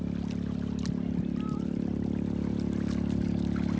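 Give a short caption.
Shallow water sloshing and trickling, with small splashes, as a person wades and gropes along a net for fish, over a steady low hum.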